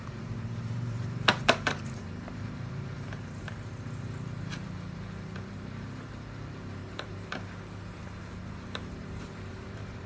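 Plastic scoop knocking and scraping against a small plastic plant pot while potting mix is spooned in and levelled: three sharp knocks about one and a half to two seconds in, then a few lighter ticks, over a steady low hum.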